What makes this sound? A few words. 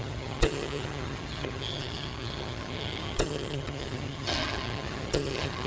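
hammer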